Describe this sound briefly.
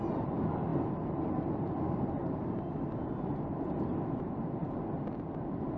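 Steady rushing cabin noise of an Oman Air jet airliner in flight, the engines and airflow heard from inside the cabin.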